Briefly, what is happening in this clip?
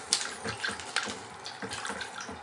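A wire whisk beating water in a plastic bucket.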